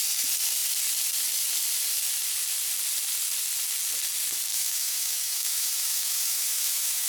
Sound effects > Objects / House appliances
Hot pan sizzle
Stereo recording of food hitting hot pan
food, sizzle, frying